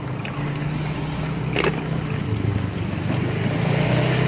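A motor running with a steady low hum that grows a little louder near the end, with one short click about two seconds in.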